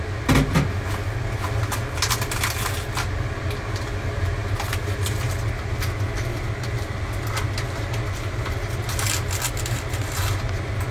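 A small ceramic bowl is set down on the counter with a sharp knock about half a second in. A small plastic packet crinkles in two spells as it is handled and opened over the bowl. A steady low hum runs underneath.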